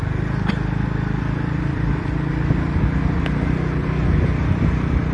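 Car engine running steadily with tyre and road noise, heard from inside the vehicle as it drives slowly along a concrete road.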